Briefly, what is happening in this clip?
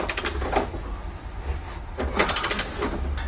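Ratchet head of a click-type torque wrench clicking in short quick runs as it is swung back between pulls while a trailer-hitch bolt is tightened; the wrench has not yet reached its set torque.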